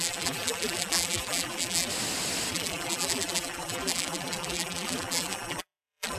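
Steady rushing of waterfalls, an even noise with no rhythm, broken by a brief silent gap about five and a half seconds in.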